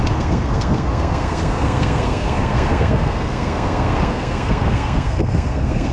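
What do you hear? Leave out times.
Steady rumble of a bicycle rolling along a street, with wind buffeting the microphone.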